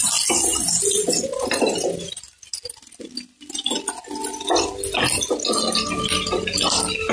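Chicken pieces and chopped onions frying in a nonstick pan, with a faint sizzle and a plastic spatula clicking and scraping against the pan as the pieces are turned. A short lull comes about two seconds in before the knocks pick up again.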